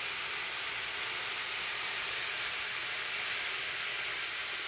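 Steady hiss of rinse water spraying in a semiconductor wet bench's quick-dump-rinse (QDR) tank, the top spray running while the tank drains in the first rinse step.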